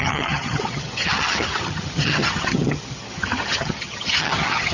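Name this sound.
water splashing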